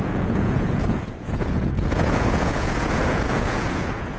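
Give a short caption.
Wind rushing and buffeting over a skydiver's camera microphone in freefall.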